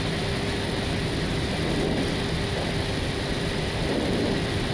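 Steady cockpit noise of an Airbus airliner taxiing slowly onto its stand, engines at idle and air conditioning running: an even rushing hiss with a faint steady hum.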